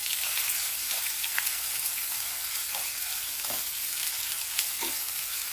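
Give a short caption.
Sliced brown mushrooms sizzling and crackling in hot olive oil in a nonstick frying pan.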